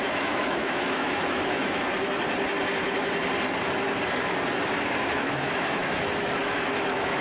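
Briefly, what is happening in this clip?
Railway carriage running along the track: a steady rumble and rattle of wheels on rail, heard from aboard the moving train.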